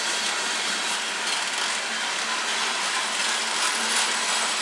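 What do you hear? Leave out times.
Coal hopper cars of a freight train rolling past, the wheels clacking steadily over the rail joints.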